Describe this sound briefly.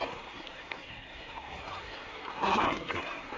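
Trek Roscoe 7 hardtail mountain bike ridden down a trail: tyres rolling on dirt and the chain and frame rattling and clattering over bumps, in irregular louder bursts.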